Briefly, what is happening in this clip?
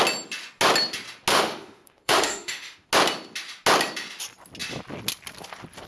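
Pistol shots from a practical shooting stage.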